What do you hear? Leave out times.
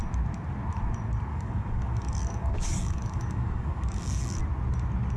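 A small spinning reel being wound through a lure retrieve, with short scraping and clicking handling noises over a steady low rumble.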